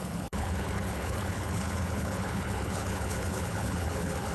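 Tomahawk steaks and sausages sizzling on a grill over glowing coals: a steady hiss with a low rumble underneath. The sound drops out for an instant about half a second in, then carries on a little louder.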